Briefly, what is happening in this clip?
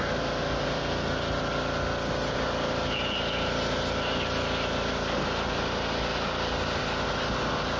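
Pressure washer running steadily, its motor and pump humming under the hiss of the water jet as the wand sprays a boat's hull.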